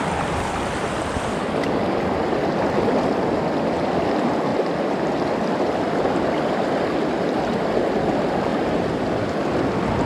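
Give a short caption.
Shallow mountain river rushing over rocks through a riffle: a steady, even rush of running water.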